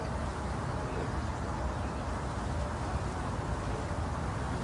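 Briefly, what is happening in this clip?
Wind.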